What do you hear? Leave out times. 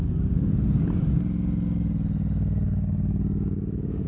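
A column of motorcycles riding slowly past one after another, their engines running at low revs.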